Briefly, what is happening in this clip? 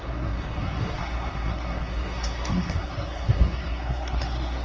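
Heavy diesel earthmoving machinery running with a steady low rumble.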